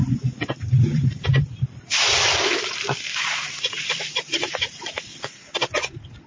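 Crackling of hot oil with garlic frying in a wok. About one and a half seconds in, cubed pork goes into the oil and sets off a sudden loud sizzle that slowly dies down, with sharp pops and crackles through it.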